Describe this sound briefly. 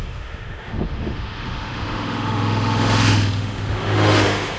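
Honda Super Cub C50's small single-cylinder four-stroke engine running on the move, its pitch shifting a few times.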